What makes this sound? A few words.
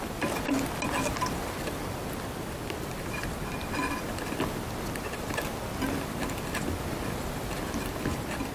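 knocks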